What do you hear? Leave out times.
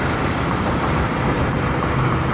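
Steady engine and road noise of a moving car heard from inside its cabin.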